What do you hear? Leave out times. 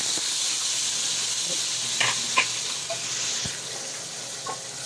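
Chopped tomatoes sizzling as they go into hot oil and fried onions in a metal cooking pot, stirred with a slotted metal spoon that clinks against the pot now and then.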